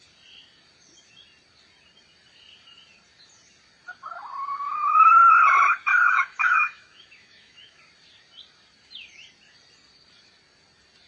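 A rooster crows once: a loud call of about three seconds that rises, holds, and breaks up near its end. Faint bird chirps and a steady high insect drone sound in the background.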